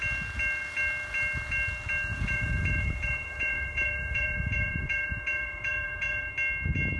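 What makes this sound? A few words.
crossing bell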